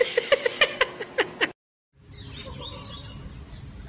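A rapid run of wet smacking kisses against glass, about six a second, that stops abruptly. After a short gap comes a quieter outdoor background with faint high chirps.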